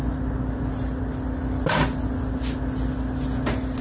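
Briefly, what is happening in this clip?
A steady low hum.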